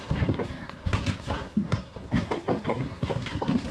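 Rottweiler puppies' claws clicking and scuffing irregularly on a tile floor as they scramble about.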